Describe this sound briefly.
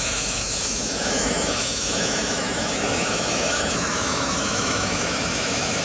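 Handheld gas torch flame hissing steadily while it heats a copper pipe joint for soldering.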